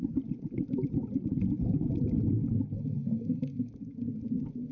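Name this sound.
underwater noise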